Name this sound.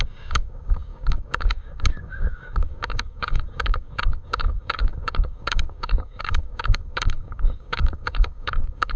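footsteps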